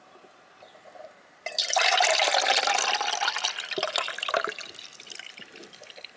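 Freshly squeezed orange juice pouring from a plastic juicer jug into a stainless steel mug. It starts suddenly about a second in, is strongest at first, and tapers off over the next three seconds or so.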